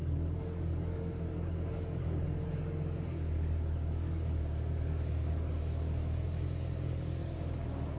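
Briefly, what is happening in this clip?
Diesel engine of a KATO crawler excavator running steadily under working load, heard from inside the operator's cab. Its low hum holds while the tone above it shifts a few times as the arm digs mud and swings to dump it.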